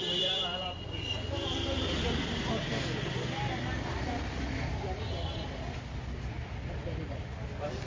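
Busy shop ambience: indistinct voices of customers and staff over a steady low rumble.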